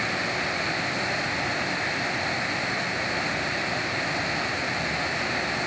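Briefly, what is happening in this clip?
Steady rushing roar of a large waterfall pouring over rock, with a thin steady high tone above it.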